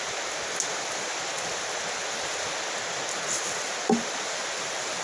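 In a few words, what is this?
knock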